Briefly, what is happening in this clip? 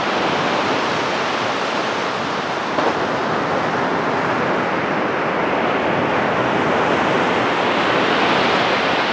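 Ocean surf on a sandy beach.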